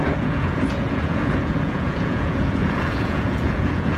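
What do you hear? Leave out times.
Steady running noise of a moving passenger train heard from inside the carriage, mostly low, with wheels on the rails.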